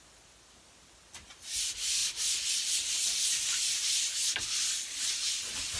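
A hand rubbing across a paper suction-cup poster, smoothing it flat against a wood-grain door. The rubbing hiss starts about one and a half seconds in and carries on, with a faint tap or two.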